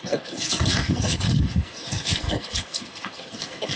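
Straps on a canoe pack being pulled tight through their buckles by hand: faint rustling, scraping and small clicks, with a brief low rumble around the middle.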